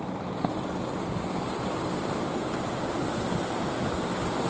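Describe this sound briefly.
Motor fishing boat's engine running steadily as it heads through choppy water, under a continuous wash of surf and wind.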